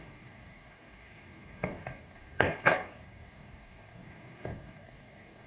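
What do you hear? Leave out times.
Maxace Amber 2S folding knife slicing grapes, its blade knocking on the cutting board: about seven sharp taps at irregular spacing.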